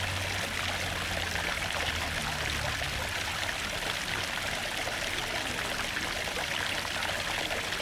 La mondialement célèbre fontaine des éléphants de Chambéry en l'honneur du conte De Boigne .
6 October 2022, 16:30